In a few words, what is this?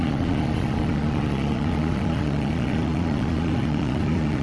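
tractor engine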